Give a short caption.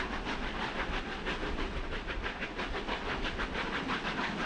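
Steam locomotives 3016 and 3642 hauling a train uphill, heard from a carriage behind them: a fast, steady run of exhaust beats mixed with wheels clattering on the rails.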